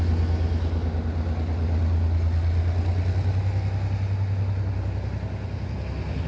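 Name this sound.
train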